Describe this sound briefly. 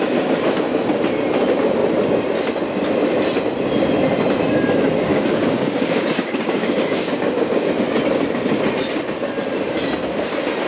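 Triple Crown RoadRailer train rolling past, its highway trailers on rail bogies making a steady rolling noise with irregular wheel clicks over rail joints.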